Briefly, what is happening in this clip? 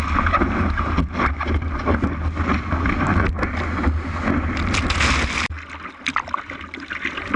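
Seawater sloshing and splashing close against an action camera on a surfboard as a surfer paddles, his arm strokes slapping the water, over a constant low rumble of water and wind on the microphone.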